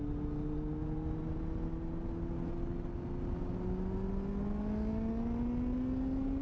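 Kawasaki Z800's inline-four engine running under way as the bike accelerates, its note rising slowly and steadily in pitch, over a steady rush of wind.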